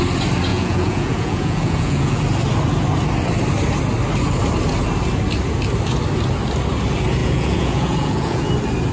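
Street traffic: a steady low rumble of car and motorbike engines, with a few faint clicks over it.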